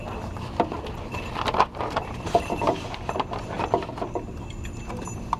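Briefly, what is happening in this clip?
Irregular close-up clicks and knocks, in clusters rather than a steady rhythm: handling noise of objects bumping and moving right by the microphone.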